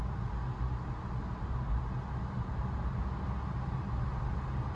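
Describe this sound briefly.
Steady low rumble of a car's road and engine noise heard from inside the cabin while driving through a rock tunnel.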